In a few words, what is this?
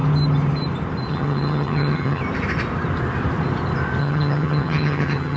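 crow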